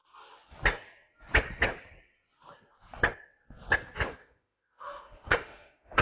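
Karate gi snapping sharply with each punch and block as a karateka steps forward through three-technique hand combinations (sanbon zuki). There are about eight sharp snaps, some in quick pairs, with rustling of the cotton uniform between them, in an echoing hall.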